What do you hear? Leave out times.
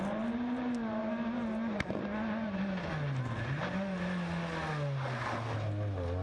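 Renault Clio R3 rally car's four-cylinder engine driven hard, its pitch climbing and falling again and again as it accelerates and lifts for bends, with steadier lower stretches between.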